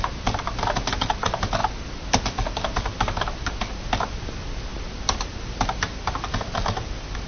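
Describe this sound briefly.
Computer keyboard typing in quick runs of keystrokes, with short pauses between the runs.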